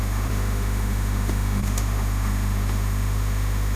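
Steady low electrical hum, a mains buzz in the recording chain, with a few faint computer mouse clicks as the page is changed.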